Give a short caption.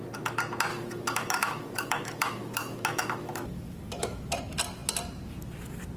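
An 11/16 wrench clicking and clinking against the metal tube fitting on a hydraulic gear pump's outlet line as the fitting is worked loose: runs of light, quick metallic clicks broken by short pauses.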